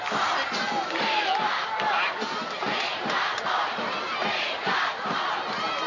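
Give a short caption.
A football crowd shouting and cheering during a play, many voices overlapping.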